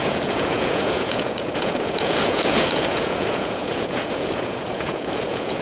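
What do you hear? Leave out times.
Wind rushing over the microphone of a camera riding a mountain bike fast down a loose gravel trail, mixed with the rolling noise of tyres on gravel and scattered clicks and rattles from the bike.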